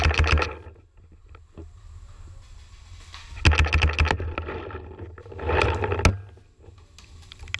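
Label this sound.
paintball marker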